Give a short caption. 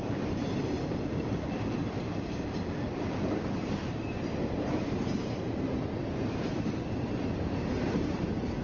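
Intermodal freight train of trailers on flatcars rolling steadily past on a curve, with wheels rumbling over the rail and high-pitched flange squeal coming and going.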